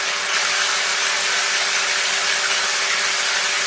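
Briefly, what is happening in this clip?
Steady rushing hiss of water running from a tap into a tank.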